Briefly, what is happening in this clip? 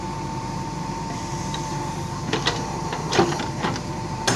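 JCB 3DX backhoe loader's diesel engine running steadily under digging load, as the backhoe bucket works a trench in soil.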